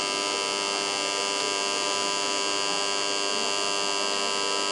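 Concert hall's start-of-performance buzzer sounding one long, steady electric buzz that cuts in abruptly, signalling that the concert is about to begin.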